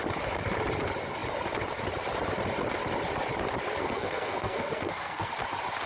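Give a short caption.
Local electric (MEMU) train running along the track, heard from inside the coach: a steady rumble and rattle of wheels on rail, with many small knocks.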